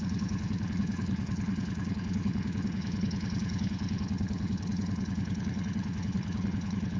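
Quad bike (ATV) engine idling close by, a steady even idle.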